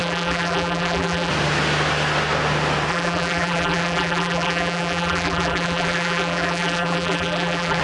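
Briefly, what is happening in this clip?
Scrap recycling plant machinery running: a steady, loud industrial hum with several steady tones.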